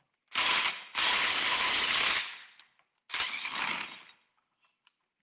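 Cordless impact gun hammering on a starter clutch removal tool to unscrew the starter clutch off the crankshaft of a 5 hp Briggs & Stratton engine. It runs in three bursts: a short one about half a second in, a longer, loud one of over a second, and a shorter one a second later.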